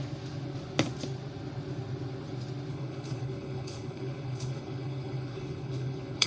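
Steady low mechanical hum of a kitchen appliance or fan, with a single sharp knock about half a second in and a short clatter of clinks near the end.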